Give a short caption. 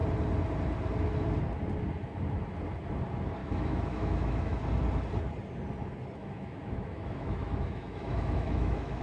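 Tractor-trailer truck driving along a road.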